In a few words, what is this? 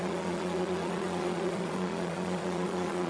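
airboat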